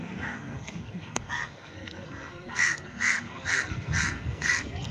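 A crow cawing five times in a row, about two caws a second, starting about three seconds in.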